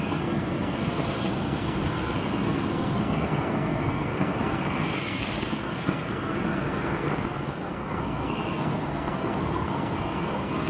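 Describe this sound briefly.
Jet engine noise from a Boeing 737-800's CFM56-7B turbofans, a steady, even noise as the airliner touches down and rolls out along the runway.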